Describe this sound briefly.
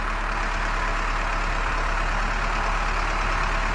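Valtra N123 tractor's four-cylinder diesel engine under load, driving through deep snow.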